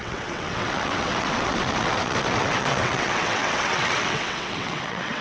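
Small waves washing up on a sandy beach: a hiss of surf that swells about half a second in and eases off near the end.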